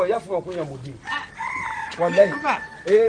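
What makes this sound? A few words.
rooster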